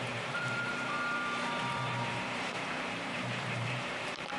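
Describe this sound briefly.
Railway station public-address chime: three steady notes that start one after another, each lower than the last, and overlap, following the last words of a train announcement over the loudspeaker.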